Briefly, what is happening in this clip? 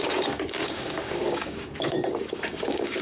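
A ratchet chain binder being worked to tighten a tie-down chain, its pawl clicking over and over, with heavy rusty chain links clanking against the trailer.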